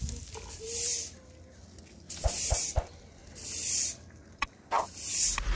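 Short rustling hisses and a few light knocks of dishes and glasses being set down on a cloth on the ground, with a heavier rumbling rush near the end, the loudest part.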